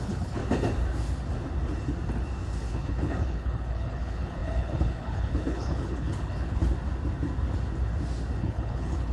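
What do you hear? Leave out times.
Electric commuter train running at speed, heard from inside the front car: a steady low rumble of wheels on rails.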